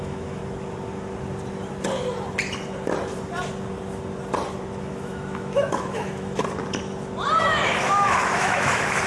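Tennis ball struck by racquets and bouncing on a hard court during a doubles rally: sharp hits roughly every half second to a second, from about two seconds in. About seven and a half seconds in, the crowd breaks into applause and cheers as the point ends.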